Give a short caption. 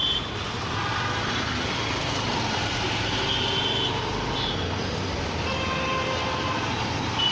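Riding through city traffic on a motorcycle: steady engine, road and wind noise, with short vehicle horn toots from the surrounding traffic now and then.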